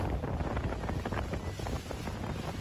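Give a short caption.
Wind buffeting the microphone on a lobster boat underway at sea, over the low drone of the boat's engine and the rush of waves against the hull.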